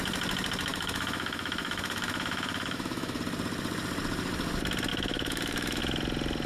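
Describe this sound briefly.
Kubota RT155 walking tractor's single-cylinder diesel engine running steadily under load as it pulls a trailer of rice sacks through mud. The sound shifts abruptly several times.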